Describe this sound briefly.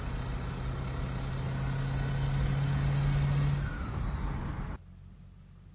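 A 7.3L Powerstroke diesel pickup accelerating on the road, heard from inside the cab.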